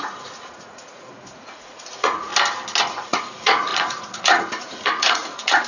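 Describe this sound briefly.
Shop press forcing a scooter transmission gear onto its shaft.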